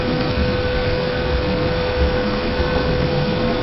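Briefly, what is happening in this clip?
Steady electrical hum with a constant whine and an even hiss, unchanging throughout.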